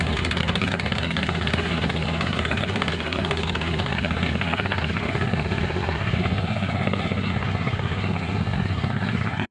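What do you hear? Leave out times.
Small boat engine running steadily at a constant speed, pushing a wooden river boat.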